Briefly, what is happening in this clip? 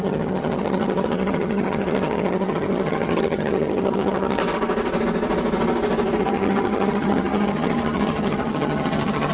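A steam-hauled train running steadily uphill behind a small LMS 1F tank engine, which is working lightly while another engine pushes at the rear.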